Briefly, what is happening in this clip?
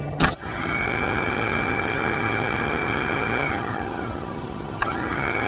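A wall toggle switch clicks, and a Waste King garbage disposal motor spins up with a steady high whine.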